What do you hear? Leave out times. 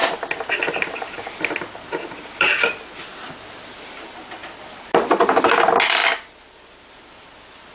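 Hands working electrical tape onto the stainless-steel blade clamp of a RUIXIN PRO knife sharpener: light metallic clicks and scraping, a sharp click.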